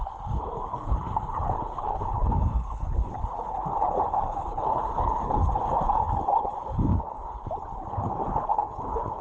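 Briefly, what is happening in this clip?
Water heard from a submerged camera while snorkelling.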